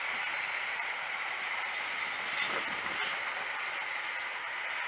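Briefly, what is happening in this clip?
Container freight train's wagons rolling past on the rails.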